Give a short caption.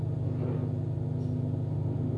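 A steady low hum, with a faint tone above it, rising slightly in level.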